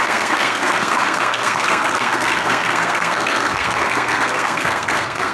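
Applause from a roomful of people, many hands clapping steadily.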